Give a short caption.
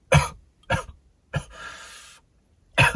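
A man breathes out a long breath of blunt smoke.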